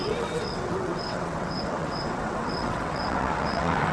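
A cricket chirping steadily: short, high chirps about two a second, over a steady outdoor hiss. A faint, brief voice rises and falls once in the first second.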